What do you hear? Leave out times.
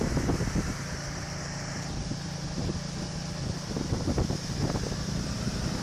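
Can-Am Spyder engine and road noise under gusting wind on the microphone while riding at speed.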